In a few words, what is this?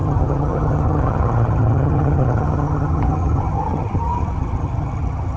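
car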